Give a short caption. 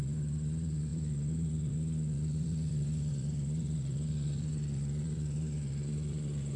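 Tractor engine running steadily.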